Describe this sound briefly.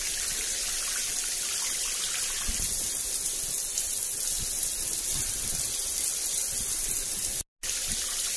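Steady rain falling: an even hiss with scattered heavier drops pattering.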